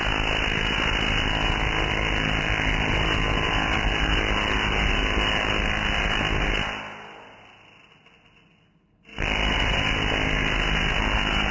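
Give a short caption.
Tesla coil sparking, its arcs striking a foil-wrapped Creme Egg on a grounded metal stand.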